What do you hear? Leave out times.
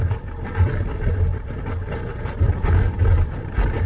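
Motorcycle running at steady road speed, its engine and tyre noise under a constant rush, with wind buffeting the helmet-mounted microphone in irregular low gusts.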